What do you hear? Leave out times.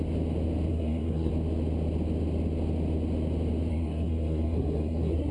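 Steady drone of a Cessna light aircraft's piston engine and propeller in flight, heard from inside the cockpit.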